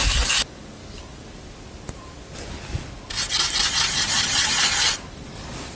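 A paintbrush rubbing and scrubbing on a surface in two scratchy stretches: a short one at the start, and a longer one from about three to four and a half seconds in.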